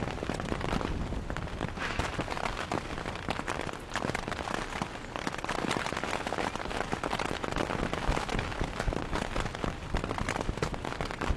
Dartington, Devon, UK - soundcamp2015dartingtontent rain and chopping wood